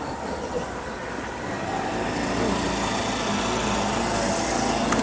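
A motor engine running, growing louder from about one and a half seconds in and then holding steady, over a faint, rapidly pulsing chirr of insects.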